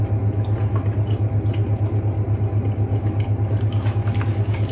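A man chewing a mouthful of loaded fries, with faint wet mouth sounds and a few light clicks near the end, over a steady low hum.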